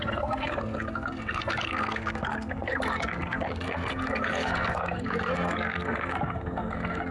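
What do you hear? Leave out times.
Underwater sound picked up by a camera in its housing during a dive: water rushing and bubbling, with many small crackling clicks over a steady low hum.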